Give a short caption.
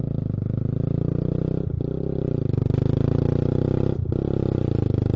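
Motorcycle engine running steadily as the bike rides along.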